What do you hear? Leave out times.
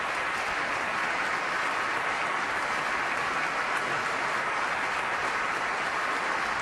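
Concert audience applauding.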